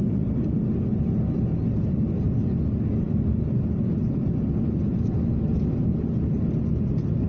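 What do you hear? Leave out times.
Steady low cabin drone of an Airbus A330-900neo climbing out after take-off: the wing-mounted Rolls-Royce Trent 7000 turbofan at climb thrust together with airflow noise, heavy in the low end and unchanging throughout.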